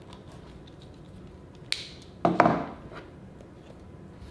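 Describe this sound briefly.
Cardboard earbud retail box being cut open with a small blade and handled: a series of separate sharp clicks and scrapes of blade and cardboard.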